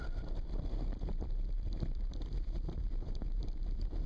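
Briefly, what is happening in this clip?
Loud wind buffeting the microphone of a handlebar-mounted camera on a mountain bike riding a dirt track, with constant small knocks and rattles from the bike jolting over the rough ground.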